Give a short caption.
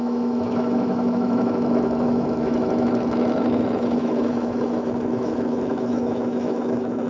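Bench drill press motor starting up and running steadily, its 1/8-inch carbide bit drilling into a steel single action revolver hammer to drill out the broken cam.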